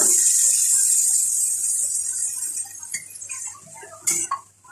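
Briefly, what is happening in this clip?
Grated onion and spice masala sizzling steadily in hot oil in a wok, with a few sharp clinks of a utensil against the pan.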